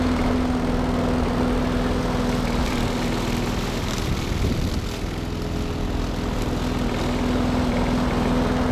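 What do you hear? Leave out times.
Petrol engine of a McCulloch self-propelled rotary lawnmower running steadily while the mower cuts grass, its note swelling and easing slightly with the load.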